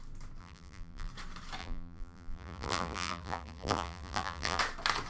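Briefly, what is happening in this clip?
Hockey card packs being torn open by hand, the wrappers ripping and crinkling in several separate bursts, with a few light knocks as packs are handled on the counter.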